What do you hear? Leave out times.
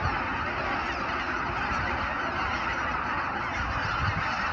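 Scattered single calls of waterfowl.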